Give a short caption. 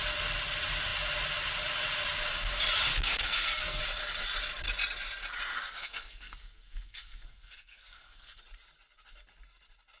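Car travelling at speed with steady road and engine noise.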